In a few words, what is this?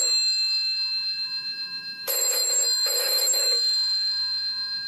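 telephone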